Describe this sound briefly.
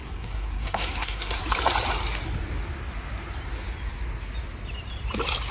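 Water splashing and sloshing among reeds at the shoreline.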